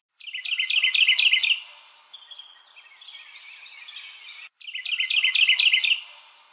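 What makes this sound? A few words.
bird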